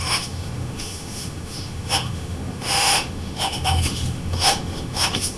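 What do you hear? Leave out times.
Graphite pencil scratching on paper while sketching freehand, in a string of short, irregular strokes with a few longer ones.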